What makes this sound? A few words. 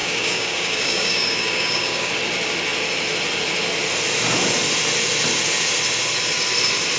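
band saw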